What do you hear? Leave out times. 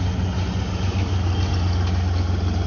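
Diesel train running with a loud, steady low engine hum. Past the midpoint, wheels click over rail joints more and more often as the train rolls.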